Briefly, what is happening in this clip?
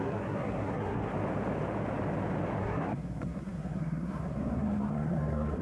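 Four-engine piston aircraft running on a takeoff run, a dense steady engine roar on an old film soundtrack.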